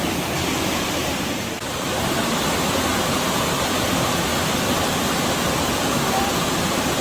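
Steady rush of clear spring water flowing. The rush dips briefly about one and a half seconds in.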